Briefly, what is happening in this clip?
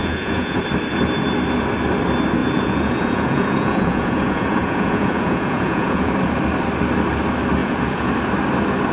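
Turbocharger-based homemade gas turbine jet engine running, a steady rushing roar of combustion and airflow with a high turbine whistle on top.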